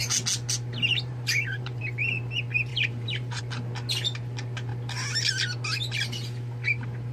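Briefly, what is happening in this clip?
Several budgerigars chirping and warbling together.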